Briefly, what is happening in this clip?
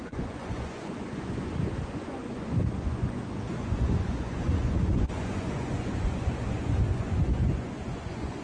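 Ocean surf breaking and washing below, a steady hiss, with gusts of wind rumbling on the microphone several times.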